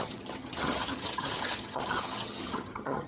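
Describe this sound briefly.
Clear plastic bag crinkling as hands pull a new air-pump diaphragm assembly out of its repair-kit packaging.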